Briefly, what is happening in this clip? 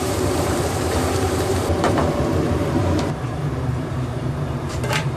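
Food-prep clatter.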